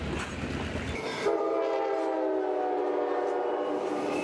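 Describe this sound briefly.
Recorded sound of a real diesel freight train: the locomotive's engine rumbling.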